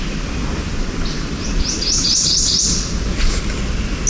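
A songbird singing a quick run of about seven high, downslurred notes that grow louder, starting about a second in, then a single high note near the end, over a steady low background rumble.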